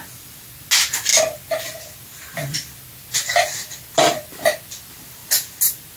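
Sparse, quiet handling sounds of oil painting on a canvas: two sharp clicks, about one and four seconds in, and a few brief soft sounds between them as paint is worked with a gloved hand.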